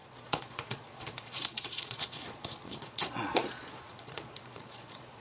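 Irregular light clicks and ticks of small plastic and metal parts being handled and pried as the old CCFL backlight lamp is worked loose from the LCD panel's frame.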